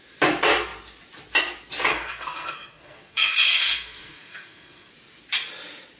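The lid is taken off a glass jar, with a few short knocks and clinks. About three seconds in comes a louder, half-second rushing sound as the open jar is raised to the nose to be smelled.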